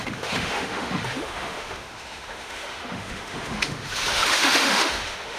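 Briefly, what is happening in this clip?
River water rushing and splashing around a paddled boat on a river descent, with wind buffeting the microphone.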